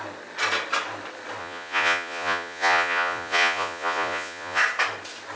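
Bosch built-in washing machine running a rinse cycle, its drum turning the wet load with clusters of clattering knocks and clinks every second or so, over a low, evenly pulsing hum.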